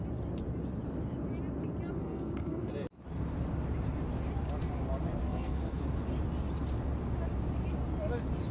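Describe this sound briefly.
Steady cabin noise of a jet airliner in flight: a constant low rumble of engines and rushing air.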